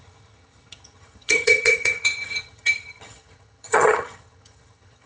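A metal spoon clinks several times against a glass jar of ghee, each strike briefly ringing. A single short scrape follows about three and a half seconds in.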